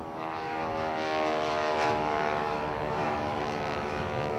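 HAL Light Combat Helicopter's twin-turboshaft engines and rotor running as it taxis close past. It makes a steady, many-toned drone that grows louder over the first second or so and then holds.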